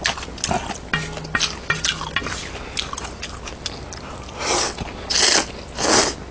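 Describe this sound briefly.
Someone eating instant ramyeon noodles: soft wet chewing and mouth clicks throughout.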